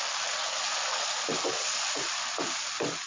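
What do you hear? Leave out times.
Tomatoes, onions and green chillies sizzling in hot ghee in a wok, just after a splash of water was added, with a wooden spatula knocking and scraping against the pan as it stirs.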